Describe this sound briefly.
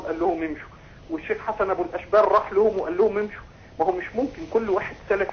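Speech only: a man talking over a telephone line into a live broadcast, with short pauses.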